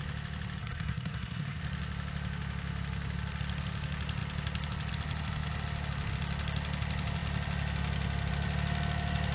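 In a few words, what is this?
tractor engine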